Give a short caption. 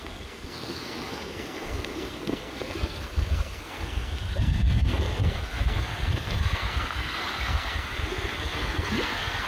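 Small wind-driven waves lapping and splashing against the concrete face of a dam.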